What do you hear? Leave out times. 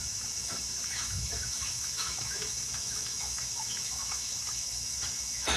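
Domestic cat lapping up liquid cat soup from a ceramic bowl: a run of small wet licking clicks.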